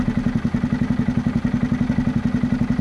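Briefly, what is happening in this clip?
Honda Grom's 125 cc single-cylinder four-stroke engine breathing through an aftermarket AR low-mount exhaust: idling steadily.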